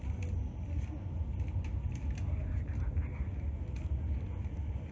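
Underground metro platform ambience: a steady low rumble, with a few faint clicks and distant voices.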